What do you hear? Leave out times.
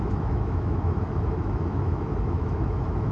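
Steady cabin noise aboard an Airbus A220-300 in flight, heard from a window seat near the front: a constant low rumble of airflow and the Pratt & Whitney PW1500G geared turbofans, even and unchanging.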